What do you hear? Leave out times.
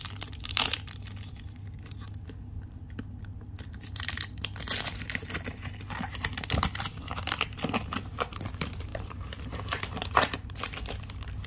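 Cellophane wrap being torn and peeled off a perfume box, crinkling and crackling in bursts.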